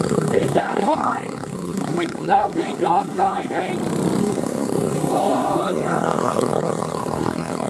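Racing kart engines running steadily as a pack of karts passes on a dirt track, with a commentator's voice over them.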